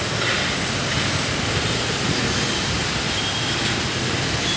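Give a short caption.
Steady road traffic noise from a city street.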